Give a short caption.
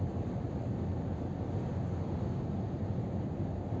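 Steady low rumble of a Scania R500 truck cruising at motorway speed, heard from inside the cab: engine drone mixed with road noise, unchanging in level.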